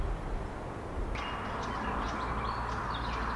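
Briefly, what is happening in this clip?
Outdoor birdsong.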